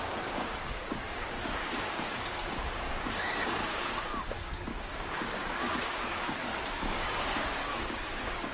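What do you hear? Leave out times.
Small waves washing onto a sandy shore, with wind rumbling on the microphone.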